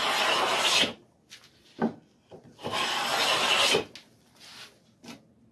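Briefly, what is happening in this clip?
Ovolo moulding plane cutting a profile along a cherry board.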